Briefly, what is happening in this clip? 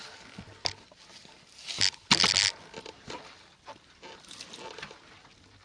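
Footsteps crunching through dry grass.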